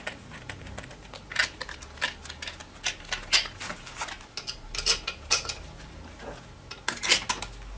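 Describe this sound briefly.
Front mudguard being fitted to a bicycle suspension fork: its mounting hardware and plastic guard clink and tap against the fork in scattered sharp clicks.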